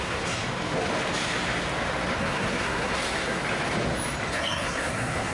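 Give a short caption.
Automatic bag-palletizing machine running: steady mechanical noise with a low hum and scattered clicks and knocks.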